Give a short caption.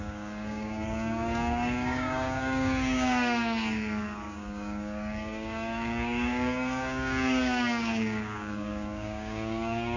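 Engine of a radio-controlled aerobatic propeller plane running in flight, its pitch rising and falling again and again as the plane loops and turns.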